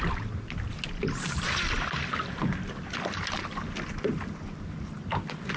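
Small waves lapping against the hull of a bass boat, with light wind on the microphone and a few faint clicks and knocks.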